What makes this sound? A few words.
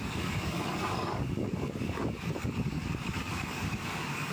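machinery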